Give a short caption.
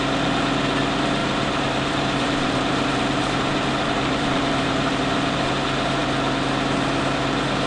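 Restored antique circular sawmill running.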